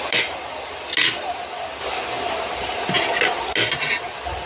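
Metal spoon and fork clinking against a plate of rice and green beans, four sharp clinks spread over a few seconds.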